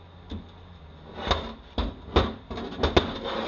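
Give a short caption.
Metal parts of a 4F27E automatic transaxle knocking and clinking as it is taken apart by hand, with a pick and with a clutch drum and clutch plates pulled from the case.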